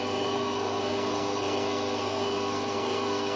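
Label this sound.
stand mixer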